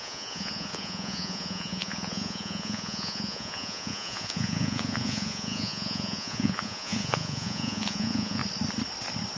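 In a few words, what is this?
leopard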